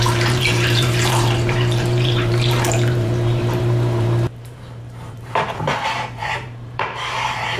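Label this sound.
pouring water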